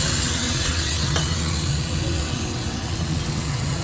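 TIG welding arc on a small schedule 40 steel tube, running a steady hiss with a low hum beneath it as filler rod is fed into the joint.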